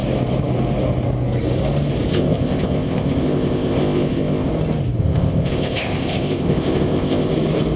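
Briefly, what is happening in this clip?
Subaru Impreza's flat-four engine heard from inside the car while it is driven over snow and ice, its pitch climbing and dropping again and again as it revs and changes gear, over steady tyre and road noise.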